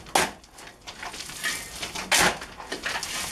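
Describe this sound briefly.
Steel shovel blade striking and scraping into stony, gravelly soil while a trench is dug.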